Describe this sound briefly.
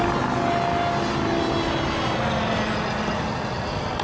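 Electric ducted fan of a model MiG-15 jet, driven by a 4900 kV motor, whining steadily in flight, with several steady tones over a rushing haze.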